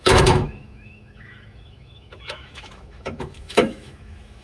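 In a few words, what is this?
car hood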